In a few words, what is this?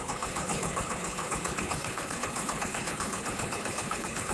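tractor engine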